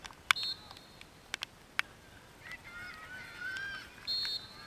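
Field hockey match sounds: a few sharp cracks of sticks striking the ball in the first two seconds, and players shouting in the middle. Two short umpire's whistle blasts, one about half a second in and a louder one near the end.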